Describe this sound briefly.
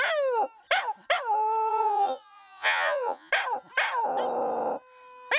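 Shiba Inu howling.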